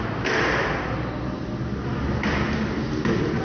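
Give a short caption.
Steady background rumble and hiss.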